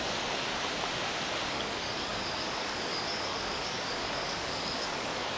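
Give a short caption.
Outdoor lakeside ambience: a steady hiss of wind and rustling.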